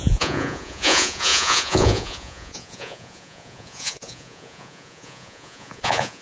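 Handling a tray of fine moulding sand: scraping and rubbing, a single sharp knock about two seconds in, a quiet stretch, then a fast rasping scrape of a flat plate over the sand near the end.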